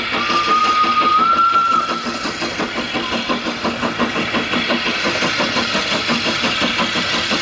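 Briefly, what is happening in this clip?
Small steam tank locomotive working up the line with rapid, rhythmic exhaust beats.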